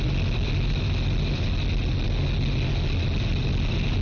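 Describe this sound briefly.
A train running along the track, heard from inside the cab: a loud, steady low rumble with a steady high-pitched whine above it.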